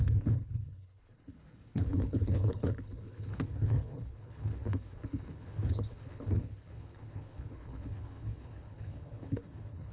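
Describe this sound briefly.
Plastic fishing kayak dragged across grass, its hull rumbling and scraping with frequent knocks as it bumps over the ground, picked up through the hull by a camera mounted on the kayak.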